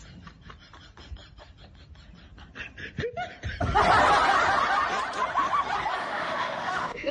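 Snickering laughter, broken about four seconds in by a loud burst of noise that lasts about three seconds and cuts off suddenly.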